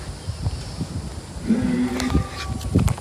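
An animal's call: a single pitched cry about a second long, starting about one and a half seconds in, over low rustling and bumps.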